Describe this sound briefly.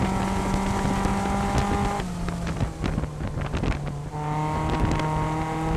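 Mazda MX-5 Cup race car's four-cylinder engine, heard from inside the cockpit, running hard at high revs on track.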